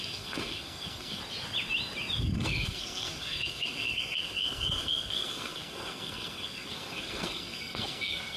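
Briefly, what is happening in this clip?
Birds singing short rising phrases in repeated bouts over a steady high insect drone.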